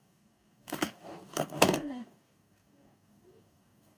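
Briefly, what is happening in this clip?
Small handling sounds on a wooden tabletop: a few short clinks and knocks as tools are set down and the crocheted hat is moved.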